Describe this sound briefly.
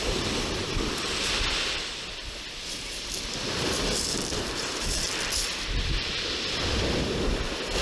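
Sea waves breaking on a shingle beach.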